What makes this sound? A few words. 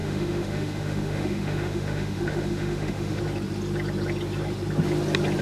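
hum and water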